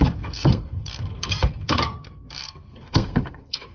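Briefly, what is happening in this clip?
Hand ratchet wrench clicking in quick, uneven runs as a bolt is turned, the pawl ticking over on each return stroke.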